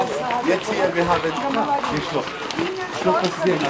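People talking nearby, over footsteps crunching on a gravel path.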